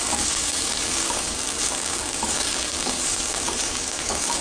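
A slice of bread frying in a stainless steel pan, sizzling steadily, with a few light ticks of a spatula pressing and moving it in the pan.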